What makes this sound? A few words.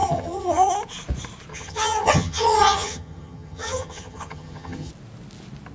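baby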